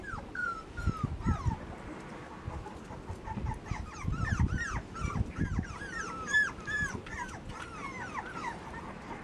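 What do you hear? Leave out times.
Chocolate Labrador puppies whimpering and squeaking.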